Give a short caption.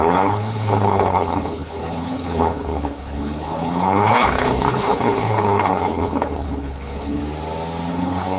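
Ford EcoSport's sport exhaust, with a bullet muffler in place of the secondary resonator, a renewed main muffler and twin chrome tips, heard at the tailpipes.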